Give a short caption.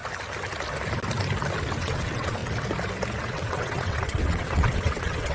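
Water splashing steadily down a stone waterfall into the pond.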